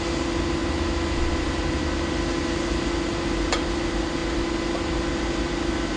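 Small battery-powered plasma ball running, a steady electrical buzz with one fairly low pitch and fainter higher overtones over a hiss. A faint tick comes about three and a half seconds in.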